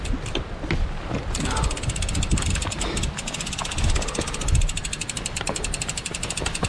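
Mountain bike's freewheel hub ticking rapidly and evenly as the lifted rear wheel spins freely, starting about a second in. A few sharp knocks come first as the bike is hoisted onto the shoulder, over a low rumble of wind on the microphone.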